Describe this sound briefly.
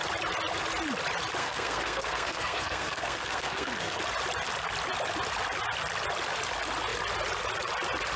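Shallow stream flowing steadily and splashing over a small drop in the streambed.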